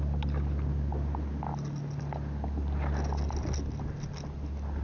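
Light clicks, taps and rustles as a small perch hooked on a trolling lure is swung into an inflatable boat and handled, over a steady low hum.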